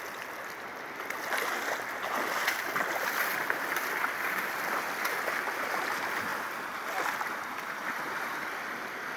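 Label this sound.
river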